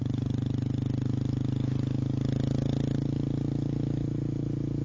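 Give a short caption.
Honda Grom's 125 cc single-cylinder engine running through an aftermarket stainless exhaust with the baffle fitted, heard from the bike while riding at easy cruising revs around 5,000 rpm.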